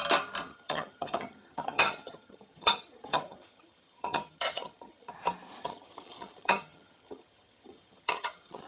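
Steel frame pieces of a Fisher mower lift being worked together by hand: irregular metallic clanks, clinks and knocks, a dozen or so spread unevenly with short quiet gaps between.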